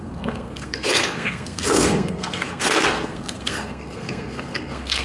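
Close-miked wet chewing and lip-smacking of tender stewed lamb, with a few louder smacks about a second apart.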